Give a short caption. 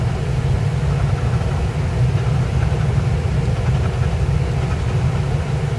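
A coin scraping the scratch-off coating off a lottery ticket.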